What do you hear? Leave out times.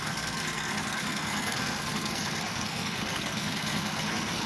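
1940 Harley-Davidson UH 80-cubic-inch flathead V-twin idling steadily on its first run after restoration. The owner judges it to be running rich, with the carburettor float height possibly set too high.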